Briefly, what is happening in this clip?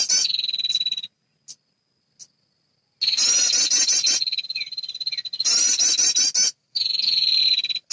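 Female prinia calling for a male, as used as a bird-trapping lure call.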